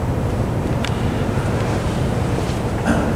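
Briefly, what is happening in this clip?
Steady low background noise of a machine-shop floor.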